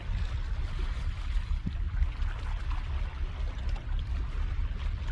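Wind buffeting the microphone with a steady low rumble, over water lapping and trickling against the rocks.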